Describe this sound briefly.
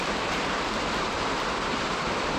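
River water rushing steadily, an even, unbroken noise, with a couple of faint ticks.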